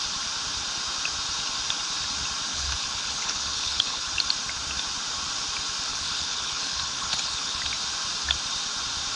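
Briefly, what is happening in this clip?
Waterfall pouring steadily, a constant rushing of falling and flowing water with scattered small splashes of water hitting.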